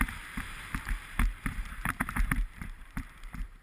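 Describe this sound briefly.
Skis hissing and scraping over packed snow during a downhill run, with wind buffeting the GoPro's microphone in dense low thumps and crackles.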